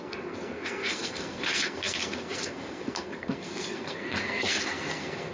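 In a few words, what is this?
paper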